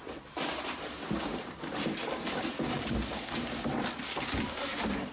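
Cardboard shipping box being handled: irregular rustling, scraping and light knocks of cardboard as the outer box is lifted away from an inner box.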